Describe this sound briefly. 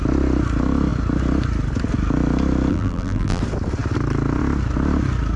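Enduro dirt bike engine running continuously while riding, with frequent sharp clicks and knocks over the top.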